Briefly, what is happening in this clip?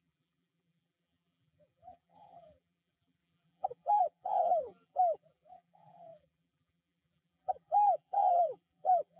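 Spotted dove cooing.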